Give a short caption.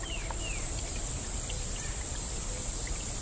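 Outdoor ambience.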